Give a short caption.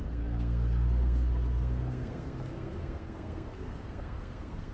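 City street traffic noise with a vehicle's engine passing close.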